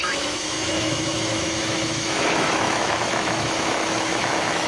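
Electric power tool motor running steadily with a constant hum; the noise grows louder about two seconds in.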